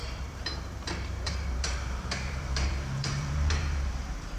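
Sharp, regular taps, a little over two a second, over a steady low rumble.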